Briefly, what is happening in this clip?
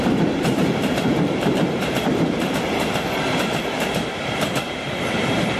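Freight train hauled by a Siemens Vectron electric locomotive rolling past at close range: a steady, loud rumble of steel wheels with rapid clickety-clack over the rail joints.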